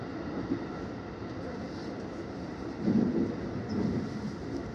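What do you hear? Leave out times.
Electric passenger train running at speed through a tunnel, heard from behind the driver's cab: a steady rolling rumble with a faint steady whine, and scattered sharp clicks from the wheels and track.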